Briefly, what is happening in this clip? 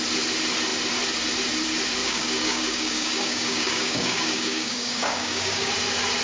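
Rambo 5V CNC vertical milling machine running under power.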